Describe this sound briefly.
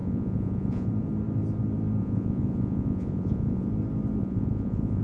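Airliner cabin noise from an Airbus A330 climbing out after take-off: a loud, steady drone of engines and airflow with several constant hums.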